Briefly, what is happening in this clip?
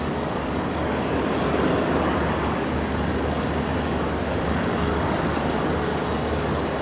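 Jet noise from a Boeing 747-400 freighter's four turbofan engines on final approach: a steady rumble with a faint whine, growing gradually louder as the aircraft comes closer.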